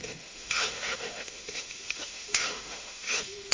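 Sliced onions sizzling in hot oil in a black kadai while a metal spoon stirs them, scraping and clinking against the pan several times over a steady hiss. The sharpest clink comes about three and a half seconds in.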